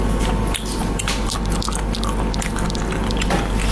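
Chewing with wet mouth clicks, picked up close by a lapel microphone, over a steady low hum.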